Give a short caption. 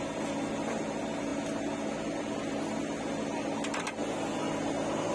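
Diesel engine of a JCB 3DX backhoe loader running steadily under load as it works the backhoe.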